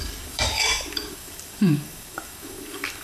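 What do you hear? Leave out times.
Metal fork and spoon clinking and scraping against a ceramic bowl of noodle soup in short, irregular clinks. Between the clinks come the sounds of slurping and chewing noodles.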